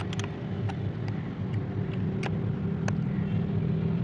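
Sharp metal clicks and taps, about eight of them at irregular spacing, as a metal rod is worked against a chainsaw's centrifugal clutch to turn and seat it. Under them runs a loud, steady, low motor hum.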